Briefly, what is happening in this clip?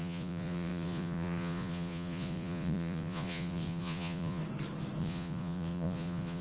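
Hands kneading soft, oiled semolina bread dough in a glass bowl: irregular soft squelches and slaps.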